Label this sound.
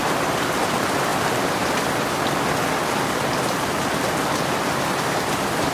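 rain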